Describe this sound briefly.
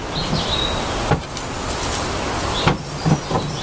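Wooden battens and posts being handled and knocked into place while building a timber frame: scattered sharp wooden knocks.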